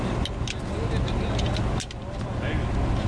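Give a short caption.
Steady low rumble of wind on the microphone.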